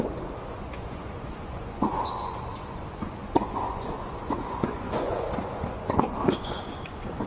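Tennis rally on a hard court: a serve near the start, then several sharp racket hits on the ball and ball bounces, echoing under the dome. Short rubber-soled shoe squeaks come as the players move, around two seconds in and again near the end.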